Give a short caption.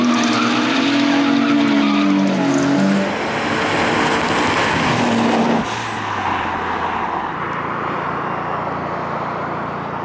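Drift car engines revving hard, pitch swinging up and down, with tyre squeal and skidding.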